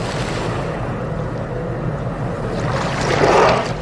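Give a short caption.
Killer whales at the water's surface: steady lapping water.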